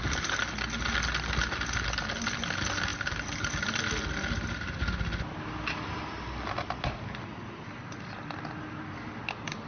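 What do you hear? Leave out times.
Clear plastic dome lids and a plastic cup being handled, with scattered sharp clicks and taps.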